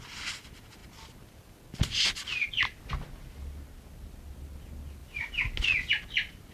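Short, high chirping calls from Aseel chickens: a few just after a sharp knock about two seconds in, then a quick run of five or six near the end.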